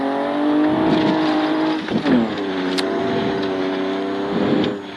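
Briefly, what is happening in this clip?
Rally car's engine heard from inside the cabin, accelerating hard on a gravel stage.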